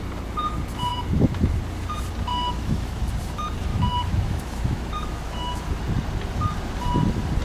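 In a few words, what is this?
crossing signal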